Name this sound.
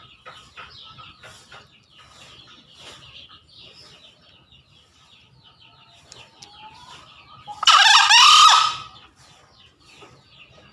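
junglefowl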